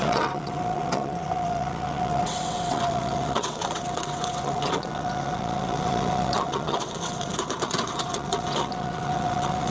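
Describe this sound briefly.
Japa 365 firewood processor running on its Honda iGX700 V-twin engine, with a steady whine under repeated cracks and knocks as logs are split and pieces drop onto the conveyor.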